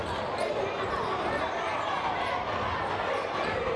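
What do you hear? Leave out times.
A basketball dribbling on a hardwood gym floor over the steady chatter and calls of a large crowd in the stands.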